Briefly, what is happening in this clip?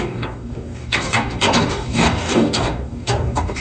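Bundled car wiring harness rustling and scraping as it is pulled and fed through the back of a metal dashboard, with scattered small clicks and knocks.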